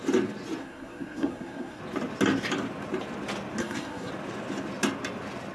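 Hand screwdriver turning a screw into a microwave oven's sheet-metal frame: scattered sharp clicks and taps, about three of them louder than the rest.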